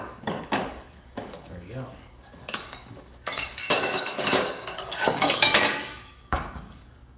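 Steel tire irons clinking against a motorcycle wheel rim as the last bead section of a mousse-fitted tire is levered over, a few sharp metallic knocks in the first second. About halfway through, the irons clatter and ring as they are laid down on the concrete floor, and there is a single thump near the end.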